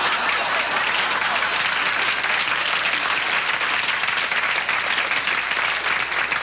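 Studio audience applauding: dense, steady clapping from many hands, easing slightly near the end.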